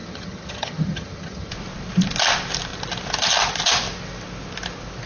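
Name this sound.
puzzle cube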